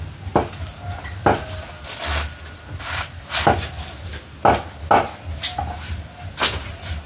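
Irregular sharp knocks of food being cut on a boti, a curved blade fixed upright on a wooden base, about seven strokes with the loudest pair about four and a half seconds in.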